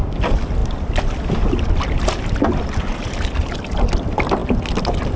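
Small waves lapping and slapping against a kayak hull, with scattered irregular knocks and clicks.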